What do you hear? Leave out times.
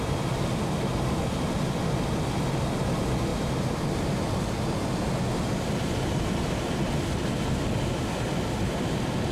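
Steady noise of a car driving in rain on a wet road, heard from inside the cabin: tyres hissing on the wet surface and rain on the car.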